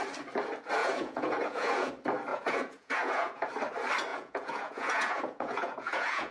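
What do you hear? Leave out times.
Small hand plane shaving a wooden board: rapid, repeated strokes, each a dry rasping hiss of the blade taking a shaving.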